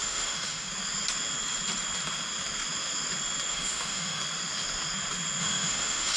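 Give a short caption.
Steady chorus of insects, several high tones held without a break, with a faint hiss beneath.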